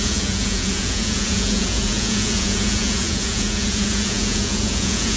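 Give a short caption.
Air-driven gravity-feed paint spray gun hissing steadily as it sprays paint.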